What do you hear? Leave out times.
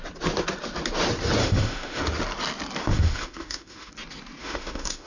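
Corrugated cardboard mailer box being closed and handled: cardboard scraping and rustling, paper packing inside shifting.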